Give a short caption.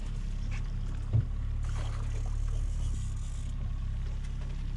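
Boat engine running steadily at trolling speed, a constant low hum.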